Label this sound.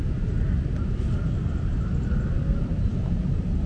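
cat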